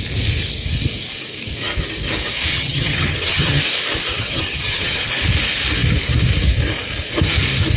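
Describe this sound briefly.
Food sizzling in a frying pan on a portable gas camping stove.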